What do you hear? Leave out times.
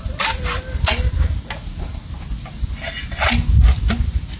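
A blade chopping.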